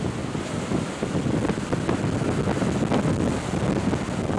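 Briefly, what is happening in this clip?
Strong wind buffeting the microphone in a low, gusty rumble, over heavy Atlantic storm surf breaking on the beach ahead of a hurricane.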